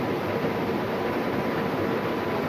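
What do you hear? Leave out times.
Old-style rice mill machinery running: a loud, steady mechanical din with rattling and a thin steady whine in it.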